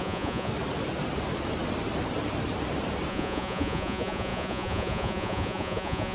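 Steady rushing of a river flowing over rock, an even wash of water noise.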